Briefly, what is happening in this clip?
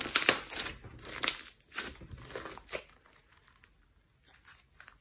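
Slime being kneaded, squeezed and folded by hand, making sticky clicks and pops.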